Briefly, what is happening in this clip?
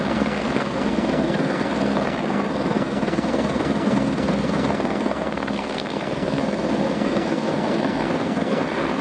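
Aérospatiale AS355F2 TwinStar helicopter, its twin Allison 250 turboshaft engines and main rotor running steadily and loudly close by, with the rotor turning.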